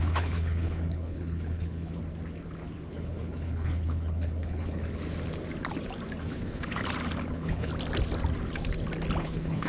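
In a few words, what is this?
kayak paddle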